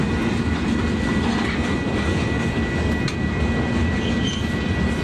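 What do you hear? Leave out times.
Freight cars of a long manifest freight train rolling past: a steady rumble and clatter of steel wheels on the rails.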